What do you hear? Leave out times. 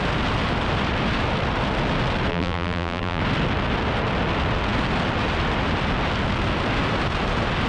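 Steady roar of wind buffeting an action camera's microphone on a moving motorbike, mixed with engine and road noise, with no let-up.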